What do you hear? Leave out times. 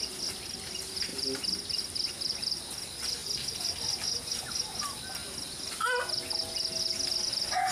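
Insects chirring steadily in a fast, pulsing high buzz.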